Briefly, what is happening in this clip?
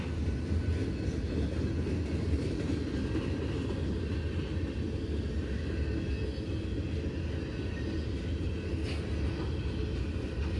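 Freight cars of a manifest train, mostly tank cars with a covered hopper, rolling steadily past, their steel wheels rumbling on the rails with occasional sharp clicks at rail joints.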